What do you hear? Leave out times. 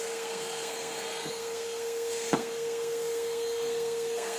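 Numatic Henry cylinder vacuum cleaner running steadily, its motor a constant hum over the rush of suction as the floor tool is pushed over carpet. The suction grows a little louder and eases a couple of times, with a few light knocks from the tool.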